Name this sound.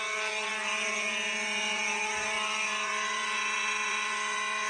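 fire alarm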